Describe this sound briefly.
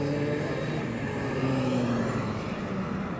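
Two-stroke racing kart engines running on track, several engine notes overlapping and rising and falling in pitch as the karts accelerate and lift off.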